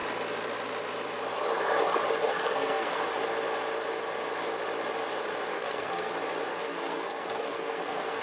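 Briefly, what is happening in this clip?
Bench grinder running with the sole of a steel Milled Grind 2 golf wedge held against the spinning wheel, grinding and smoothing its shape.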